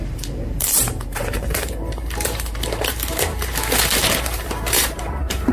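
Plastic packaging on a boxed DVD set crinkling and rustling as it is handled and unwrapped, with scattered small handling clicks; the loudest crinkle comes about half a second in.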